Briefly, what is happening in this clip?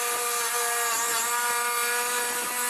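Power saw cutting along the edge of a wooden worktop panel, its motor whining at a steady pitch.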